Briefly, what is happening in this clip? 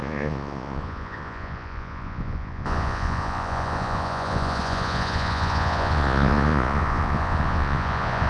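Wind rushing over the microphone at riding speed, with road traffic driving past.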